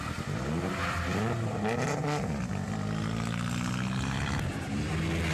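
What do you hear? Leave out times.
Drift cars on track, their engines revving up and down again and again as they slide past, with tyres skidding.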